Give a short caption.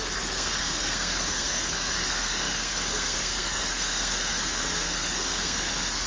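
Steam locomotive No. 1271, an NZR Ja class 4-8-2, hissing steadily as it blows off steam.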